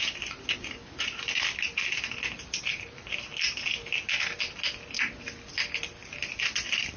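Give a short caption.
African grey parrot picking and tearing at a foraging toy with its beak: faint, irregular snipping and crackling clicks.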